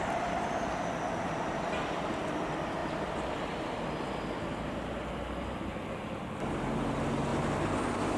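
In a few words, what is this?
train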